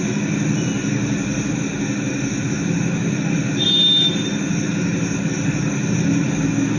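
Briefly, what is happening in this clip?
Steady background hum and noise.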